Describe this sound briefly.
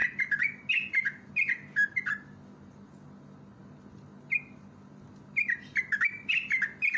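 Yellow-vented bulbul (trucuk) singing: three bursts of quick, bubbly notes that dip in pitch, with a lone note between the first two bursts. A faint steady low hum runs underneath.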